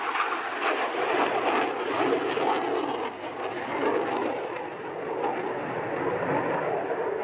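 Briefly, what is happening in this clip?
Jet noise from an F/A-18 Hornet's twin turbofans in a low display pass.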